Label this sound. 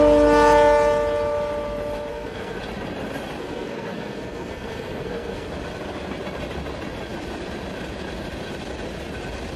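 freight train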